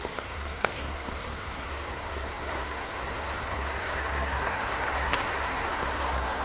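Corona (partial discharge) from a high-voltage overhead line with twin-bundle conductors: a steady crackling hiss like light rain over a low hum, swelling a little midway, with a few sharp clicks.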